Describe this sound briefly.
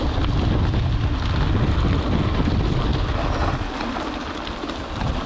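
Wind buffeting the microphone of a camera riding on a mountain bike, with the rumble of the bike and its tyres rolling over the trail.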